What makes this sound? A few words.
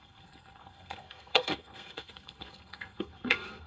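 ladle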